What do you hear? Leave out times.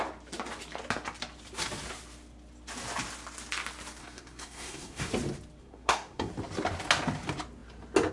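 Plastic food packaging crinkling and rustling as packs of meat are handled and put into a refrigerator.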